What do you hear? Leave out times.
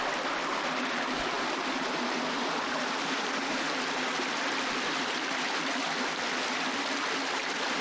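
Small creek running over rocks.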